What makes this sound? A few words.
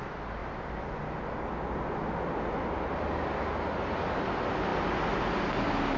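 car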